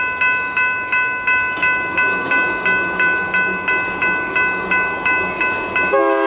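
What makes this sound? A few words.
train horn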